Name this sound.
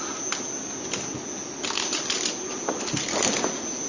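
cat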